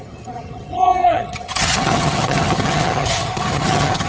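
A loud shout about a second in, then a ragged volley of black-powder musket fire from about two seconds in, many shots crackling over one another.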